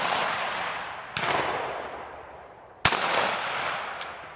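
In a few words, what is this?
shotgun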